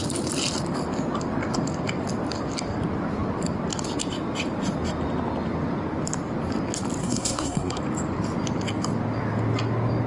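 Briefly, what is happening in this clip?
Dry leaf litter and loose soil rustling and crackling in short, irregular bursts as a lesser Japanese mole pushes and burrows through it.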